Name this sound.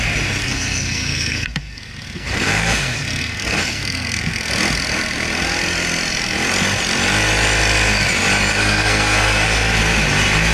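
ATV engine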